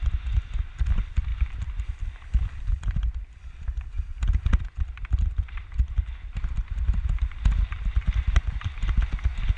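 Mountain bike running fast over a rough dirt trail, heard through a camera mounted on the bike: a heavy low rumble with irregular knocks and rattles as the bike bounces over the ground.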